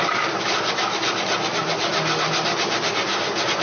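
A wet, soapy foundation makeup brush being scrubbed quickly back and forth across the ridged palm of a rubber kitchen glove, a fairly faint, steady rubbing of about seven strokes a second.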